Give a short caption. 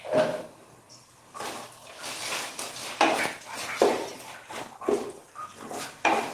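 Wooden spatula stirring onions and tomatoes in a stainless steel pot, in irregular scraping strokes with short quiet gaps between them.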